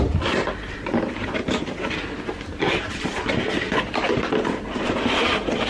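Rustling and light clicks and knocks of a box of champagne glasses being handled and opened, with a longer rustle of packaging near the end.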